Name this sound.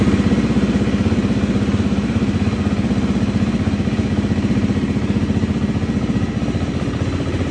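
dirt bike engine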